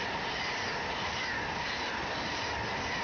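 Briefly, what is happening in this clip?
A DB class 101 electric locomotive and its rake of Intercity coaches running through a station at speed: a steady high tone as it approaches.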